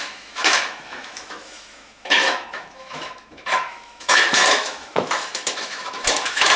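Tin snips cutting a thin metal wall batten: a run of sharp snips and metallic clanks as the strip is cut and handled, the sheet metal ringing briefly after several of them.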